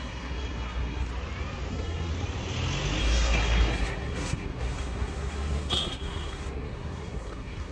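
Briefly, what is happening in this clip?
Street traffic: a steady low rumble of cars on the road.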